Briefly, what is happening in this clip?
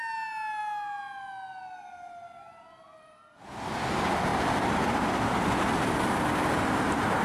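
Fire engine's siren wailing in rising and falling sweeps.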